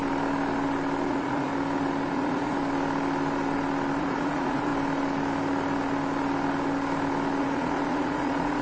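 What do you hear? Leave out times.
Prestige PIC 3.0 V2 induction cooktop running at 2000 W with a vessel on it: a steady whir from its cooling fan with a constant low hum.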